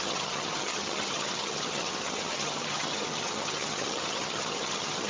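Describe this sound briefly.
Steady rain falling on forest leaves: an even hiss with faint ticks of single drops.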